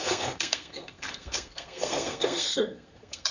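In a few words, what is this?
slurping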